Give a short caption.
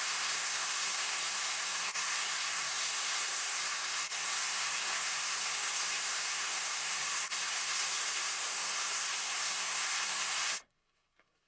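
DeWalt DWE7492 jobsite table saw running steadily while ripping plywood strips, a loud whining motor and blade.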